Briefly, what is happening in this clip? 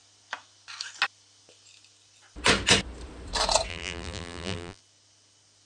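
Scattered clicks and knocks of metal parts and a hand tool as a rusty Keyang PHD-38 electric hammer drill is taken apart.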